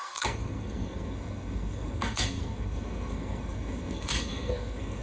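Five short, sharp taps over a steady low hum, two of them close together in the middle. The hum comes in suddenly about half a second in.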